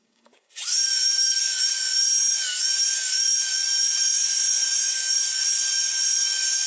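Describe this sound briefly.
Electric angle grinder fitted with a hook-and-loop sanding pad, running with a steady high whine while wood is sanded against the disc.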